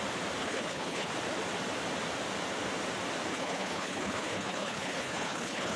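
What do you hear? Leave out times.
Waterfalls rushing steadily over rock cliffs.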